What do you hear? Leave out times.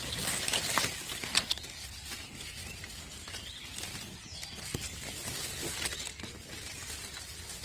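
Leaves and twigs of a small potted Ceylon olive (jolpai) tree rustling as a hand pushes through the foliage and pulls a fruiting branch forward, with a few sharp clicks and snaps of handling scattered through.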